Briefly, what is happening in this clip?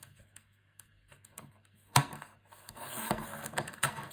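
Patterned paper being cut on a sliding paper trimmer and handled: a few sharp clicks and taps.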